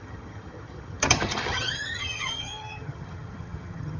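A sharp click about a second in, then a door hinge creaking open in a high, wavering squeal that glides down and up for about a second and a half, over a low rumble that grows louder toward the end.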